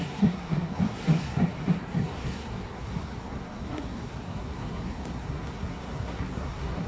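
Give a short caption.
BR 50 steam locomotive moving slowly past.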